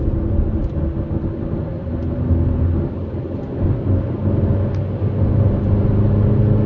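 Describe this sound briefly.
Diesel car engine accelerating hard, heard from inside the cabin.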